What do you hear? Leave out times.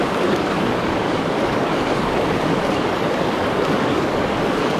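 Small creek running steadily over rocks in a riffle: an even, unbroken rush of water.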